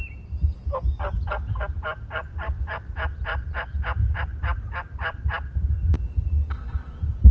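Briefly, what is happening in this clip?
Turkey yelping.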